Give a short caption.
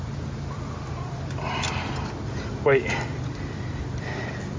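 A vehicle engine idling, heard as a steady low hum.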